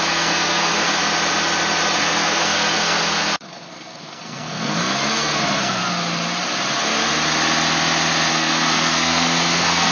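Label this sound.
car engine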